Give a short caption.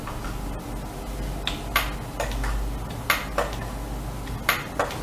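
Computer mouse clicks, about ten short sharp clicks at irregular intervals over a low steady hum.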